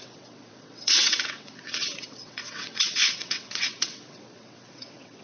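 A few short, sharp clicks and rattles of handling: a metal bottle cap and plastic aroma beads being moved about on a metal baking sheet. The loudest click comes about half a second in; the rest are scattered over the next three seconds.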